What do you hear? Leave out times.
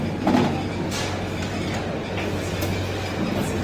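Security-checkpoint baggage conveyor running with a steady hum.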